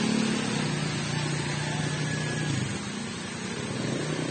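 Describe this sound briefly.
Motor traffic driving through a flooded street: motorcycle and car engines running as their tyres push through the water.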